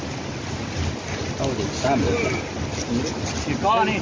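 Steady low rumble of wind on the microphone, with quiet voices talking from about halfway through.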